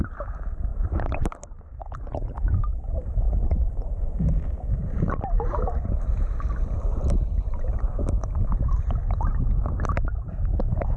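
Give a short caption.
Muffled underwater sound of shallow surf heard through a submerged camera: a heavy low rumble and sloshing, with scattered clicks and knocks.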